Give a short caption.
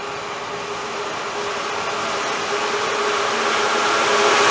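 A train approaching.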